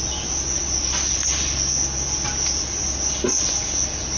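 Steady, high-pitched insect chirring, unbroken throughout, with two short clicks, one about a second in and one about three seconds in.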